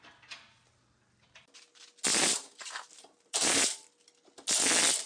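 Impact wrench running lug nuts down on a car wheel in three short bursts, about a second apart, each on a different nut, snugging them before final torquing. Faint clicks of nuts being threaded by hand come first.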